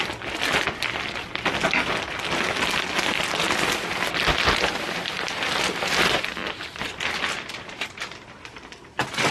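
Clear plastic bag crinkling and rustling in irregular bursts as it is pulled open and off a folded fleece costume, dying down over the last couple of seconds.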